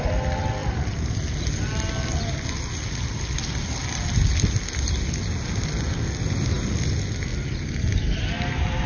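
Sheep bleating: a few short bleats just after the start and around one and a half seconds in, then more near the end, over a steady low rumble.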